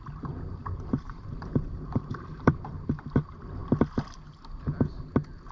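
A kayak being paddled: a steady low water-and-hull rumble with frequent short, sharp clicks and knocks, a few each second.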